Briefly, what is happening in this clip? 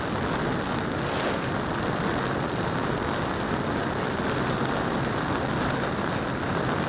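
Model airplane in flight heard from its onboard camera.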